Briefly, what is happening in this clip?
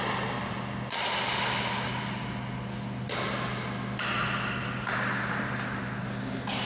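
Badminton rackets hitting a shuttlecock back and forth in a rally.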